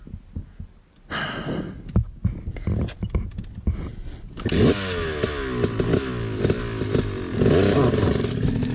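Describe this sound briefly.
Scattered knocks and clatter.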